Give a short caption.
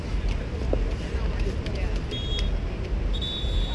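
Steady low outdoor rumble of wind on the microphone at an open-air beach volleyball court, with faint crowd hubbub.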